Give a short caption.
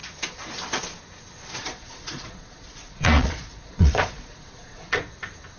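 Kitchen wall cupboard being searched: light rustling and clicks.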